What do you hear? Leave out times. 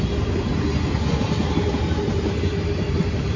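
Freight cars of a CSX mixed freight train rolling past: a continuous rumble of steel wheels on rail with clickety-clack over the rail joints.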